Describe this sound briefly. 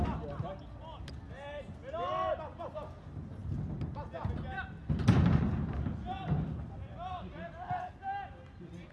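Shouted calls from players and onlookers at a soccer match, with the dull thud of a football being kicked several times.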